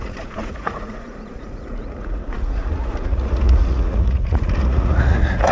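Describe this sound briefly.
Mountain bike descending a dirt and gravel trail at speed: tyres rumbling and the bike rattling over the ground, with wind buffeting the microphone.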